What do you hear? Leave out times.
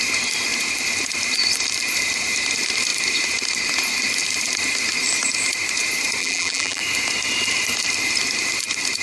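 Wood campfire burning, with frequent small crackles and pops from the logs over a steady hiss, and a steady high-pitched drone underneath.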